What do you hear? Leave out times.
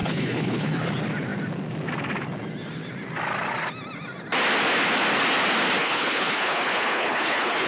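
Loud, continuous blast noise from a string of explosions.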